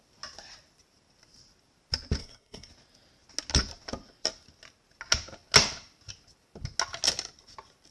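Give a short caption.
Clear acrylic cutting plates, a thin metal die and cardstock being handled and set onto the platform of a die-cutting machine on a hard countertop: irregular clicks, taps and light clatter.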